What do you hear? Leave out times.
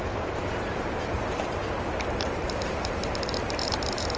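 Steady rushing of churning water below a dam.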